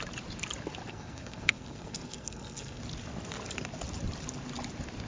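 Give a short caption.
Strong wind rumbling on the microphone in uneven low gusts, with scattered small clicks and taps throughout.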